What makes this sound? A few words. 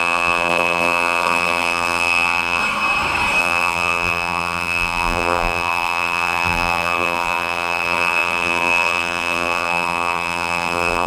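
machine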